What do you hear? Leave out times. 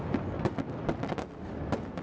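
Aerial fireworks shells bursting over water in a dense barrage: many sharp bangs in quick succession over a continuous rumble and crackle.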